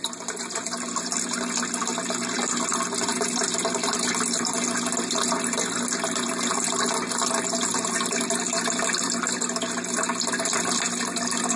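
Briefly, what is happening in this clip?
Aquarium filter pouring water back into the tank.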